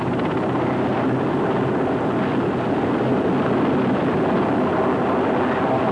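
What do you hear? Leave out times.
Westland Sea King helicopter hovering low over the water, its rotor and engines running steadily and loudly.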